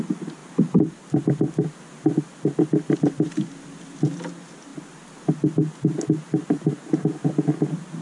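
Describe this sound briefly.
Finch feeding at a tube seed feeder, its beak knocking against the feeder as it pecks seed: rapid, irregular runs of short dull knocks with brief pauses between them.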